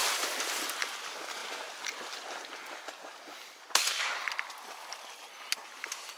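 A retrieving dog leaps from an inflatable boat into shallow marsh water with a loud splash, then splashes through the water and reeds. About three and a half seconds in there is a single sharp bang.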